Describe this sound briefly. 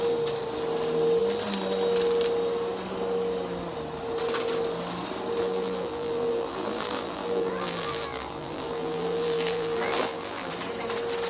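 Bissell bagless upright vacuum running on carpet: a steady motor whine whose pitch wavers slightly as it is pushed back and forth, with scattered crackles and clicks as crunchy debris is sucked up and rattles through the machine.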